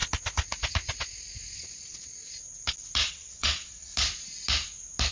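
Wooden stakes being pounded into the ground: a quick run of about a dozen sharp knocks, then steady single blows about two a second. An insect keeps up a thin, steady high buzz throughout.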